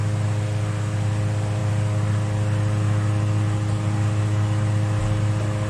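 Kitchen exhaust fan running: a steady low hum with a few higher steady tones over a soft, even whir.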